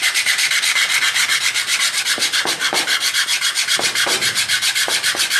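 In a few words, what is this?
sandpaper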